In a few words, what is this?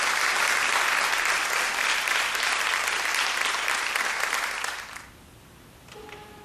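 applause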